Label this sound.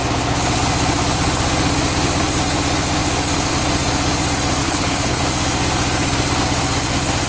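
band saw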